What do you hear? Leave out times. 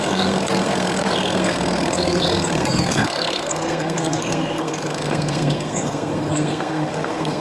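Genesis 26-inch bicycle rolling along.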